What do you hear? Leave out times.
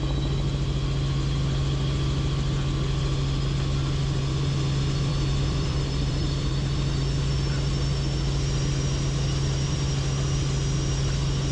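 Helicopter in flight: a loud, steady low drone with a high whine above it that drifts slightly in pitch.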